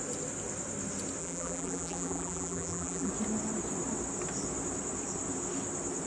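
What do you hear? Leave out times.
Crickets chirping in one steady, high-pitched trill that never breaks.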